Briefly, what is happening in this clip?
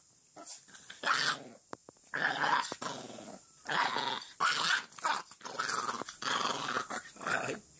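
American Staffordshire terrier puppy growling in repeated short bursts at a hand playing with its muzzle.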